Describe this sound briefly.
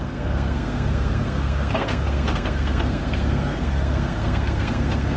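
Diesel engine of a Kobelco TLK 860 tractor loader backhoe running, with a low, even beat.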